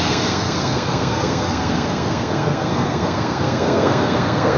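Business jet's engines heard from a distance during its takeoff roll, a steady rumble with a hiss above it.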